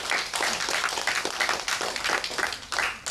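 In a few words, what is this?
applause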